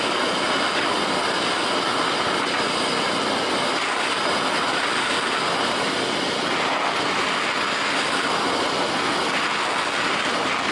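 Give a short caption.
Handheld gas torch burning with a steady hiss, its blue flame heating a steel reciprocating saw blade for heat treating.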